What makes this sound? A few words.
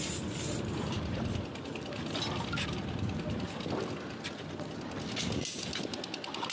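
rebar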